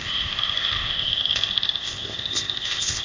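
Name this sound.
frog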